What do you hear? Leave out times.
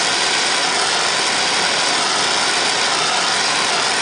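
Oxy-fuel torch flame hissing steadily while bronze-brazing a cast iron part.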